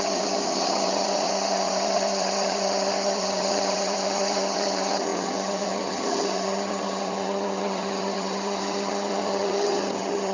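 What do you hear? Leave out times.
Light propeller aircraft's engine running with a steady drone.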